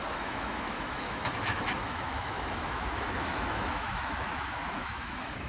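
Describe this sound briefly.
Steady rushing roar of the Horseshoe Falls.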